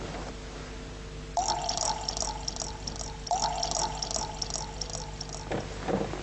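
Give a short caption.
Wine poured from a metal wine pot into a small cup.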